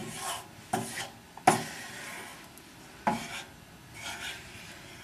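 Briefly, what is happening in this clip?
Wooden spatula stirring and scraping thick, hot dark roux across the bottom of a heavy-bottomed stainless steel sauté pan, with a few short knocks of the wood against the pan.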